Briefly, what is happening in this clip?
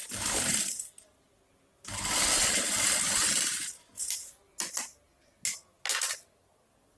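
Industrial single-needle lockstitch sewing machine stitching through cloth in four short runs: two early on.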